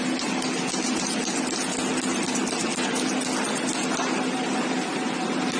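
A quick, uneven series of light clicks and taps from plastic kulfi moulds and their lids being handled, thinning out after about four seconds, with one more click near the end. A steady low hum runs underneath.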